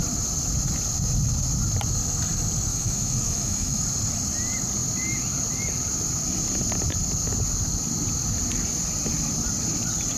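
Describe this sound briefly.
Insects chirping in a steady, high-pitched chorus over a low rumble, with a few faint ticks.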